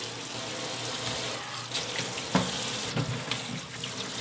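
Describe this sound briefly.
Tap water running steadily into a stainless-steel sink while a knife trims offal under the stream, with a few sharp knocks of metal and meat against the sink.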